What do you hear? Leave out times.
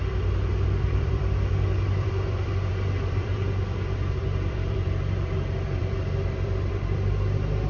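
Steady diesel rumble of road-work machinery running.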